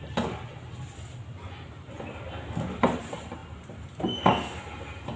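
A few sharp knocks and clatters from a home-made steel calendar clip press as a calendar is pressed down in its frame and lifted out.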